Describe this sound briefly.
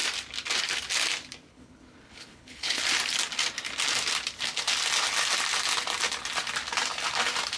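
Clear plastic bags of diamond-painting drills crinkling loudly as they are folded and handled.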